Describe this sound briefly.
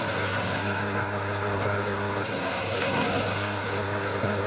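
Electric wood lathe running with a steady low hum while a flat chisel cuts and scrapes a spinning wooden spindle, the hissing cut swelling and easing with each pass of the tool.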